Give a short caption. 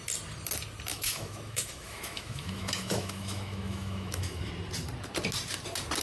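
Irregular clicks and clacks of a patio umbrella's aluminium ribs and plastic hub being handled and fitted together, over a faint low hum.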